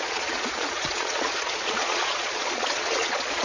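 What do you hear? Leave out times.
Water rushing steadily through a breach in a beaver dam as the pond drains.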